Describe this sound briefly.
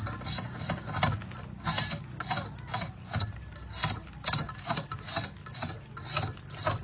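Knife scraping the rind off sugarcane stalks.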